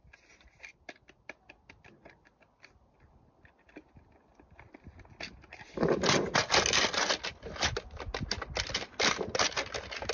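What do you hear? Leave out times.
Hard plastic toy telephone being handled and its dial buttons pressed.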